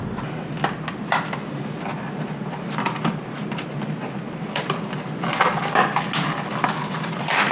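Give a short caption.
Plastic packaging of a replacement Moen 1225 faucet cartridge being handled and opened.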